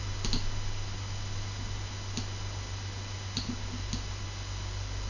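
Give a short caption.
A few scattered, soft computer mouse clicks over a steady low electrical hum from the recording setup.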